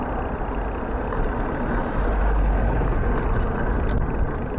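Wind rushing over the microphone of a camera on a moving bicycle, mixed with city street traffic; the low wind rumble gets heavier about halfway through.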